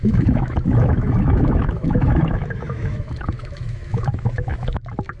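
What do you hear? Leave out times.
Scuba diver's regulator breathing underwater.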